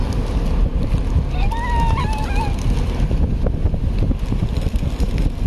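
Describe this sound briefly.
Steady wind rumble buffeting the microphone on an open square among a feeding pigeon flock.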